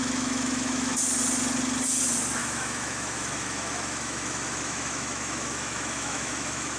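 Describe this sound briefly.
Alexander Dennis Enviro bus idling with its engine-driven air compressor running as a steady hum.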